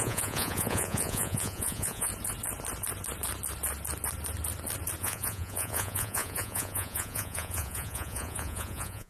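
A rabbit chewing a green stalk close up: a fast, even run of crunchy clicks, about five a second, that stops abruptly near the end.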